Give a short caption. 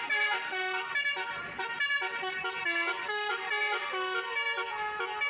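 Tour bus's basuri-type telolet air horns playing a continuous tune, note after note.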